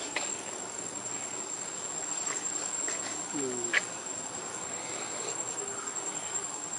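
Insects droning steadily at a high pitch, with a few faint clicks and one sharper click about three and a half seconds in.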